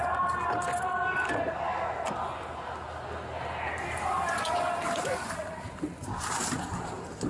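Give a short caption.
Indistinct voices talking throughout, mixed with knocks, rustles and clinks from gear being handled and rubbing against a body-worn camera.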